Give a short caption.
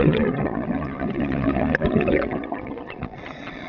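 Scuba regulator breathing heard through a camera's waterproof housing.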